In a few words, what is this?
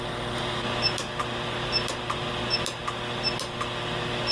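arc welder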